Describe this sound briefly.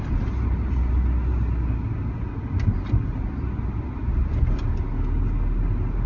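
Car heard from inside the cabin while driving slowly: a steady low engine and tyre rumble.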